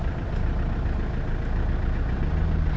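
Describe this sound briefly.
A Land Rover 4x4's engine running as it moves along an off-road trail.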